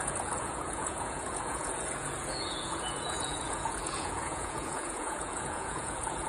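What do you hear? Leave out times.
Insects, crickets by the sound of it, chirring steadily and high-pitched, with a few short, high chirps scattered through, over a low hiss.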